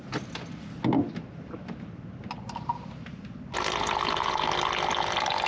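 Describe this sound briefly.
Electric pump on a five-gallon water jug running and pouring a stream of water into a collapsible silicone bowl.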